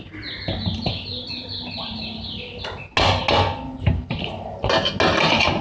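Kitchen clatter: sharp knocks of kitchenware on a hard surface, a couple about three seconds in and a quick cluster near the end, the loudest sounds here. Before them, a run of high chirping notes repeats about four times a second for a couple of seconds.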